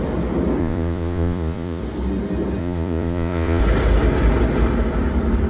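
Deep, low rumble from a projection show's loudspeaker soundtrack, swelling about three and a half seconds in, with a brief hiss near the loudest point.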